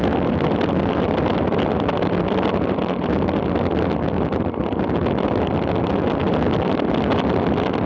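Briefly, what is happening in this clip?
Wind rushing over the microphone of an action camera on a bicycle coasting fast downhill: a loud, steady rush of wind noise that never lets up.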